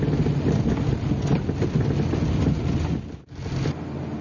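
Car driving on a rough, muddy dirt road, heard from inside the cabin: a steady low rumble of engine and tyres with small knocks from the bumps. It cuts out briefly about three and a half seconds in and resumes a little quieter.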